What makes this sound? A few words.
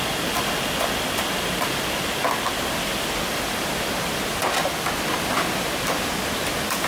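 stream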